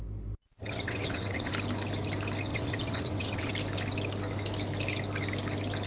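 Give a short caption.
Water trickling and splashing with many small drips, over a steady low hum.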